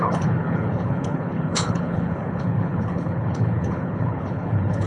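Light scattered clicks of hand tools on engine parts, one sharper click about two seconds in, over a steady low hum.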